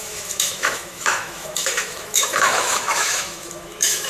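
Slotted metal spatula scraping and clinking against the inside of a pressure cooker as soaked raw rice is stirred into the ghee and oil. The strokes come irregularly, several in quick succession, busiest around the middle.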